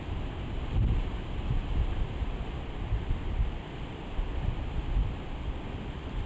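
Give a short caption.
Steady rush of surf breaking on a river-mouth bar, with uneven gusts of wind buffeting the microphone.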